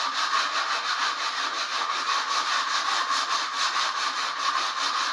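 Sanding on the carved wood of an old fireplace mantel, stripping old finish: a steady rasping with an even pulse of about six strokes a second, starting abruptly.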